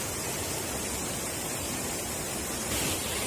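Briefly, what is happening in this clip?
Floodwater from an overflowing river rushing over a low dam and churning through rapids, a steady loud rushing of water.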